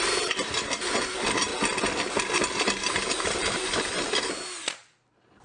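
Handheld power drill with a twist bit boring through 1/4-inch aluminum plate along a CNC groove that was only cut halfway through. It runs steadily for nearly five seconds, stops abruptly, and is followed a second later by a shorter burst.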